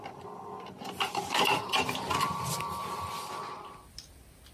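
Electric pet water fountain running with a steady hum, with a cluster of sharp plastic knocks and clatter between about one and two and a half seconds in as the cat works at the fountain's clear plastic parts. The hum and all other sound stop suddenly about four seconds in.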